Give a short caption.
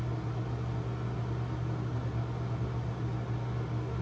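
Steady low hum with an even hiss under it, unchanging throughout.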